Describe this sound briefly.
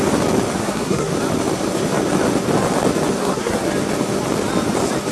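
Sport motorcycle engine running steadily at highway cruising speed under heavy wind rush on a helmet-mounted microphone.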